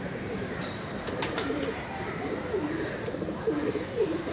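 Domestic pigeons cooing: a run of low, wavering coos through the middle, with a few short clicks.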